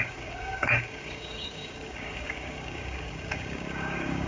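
Two sharp clacks of clay bricks set down on a brick stack, about a second apart, the second louder. Then a vehicle's low rumble slowly grows louder.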